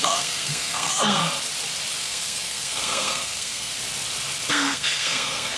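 Film soundtrack of steady running water, with a man's few short gasps and a falling groan about a second in.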